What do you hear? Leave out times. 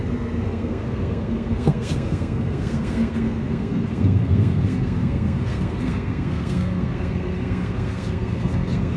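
Inside a Queensland Rail SMU 260 electric train running between stations.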